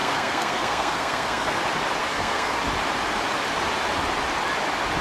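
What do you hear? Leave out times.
Steady, even rush of sea surf breaking on a sandy beach, mixed with wind buffeting the microphone.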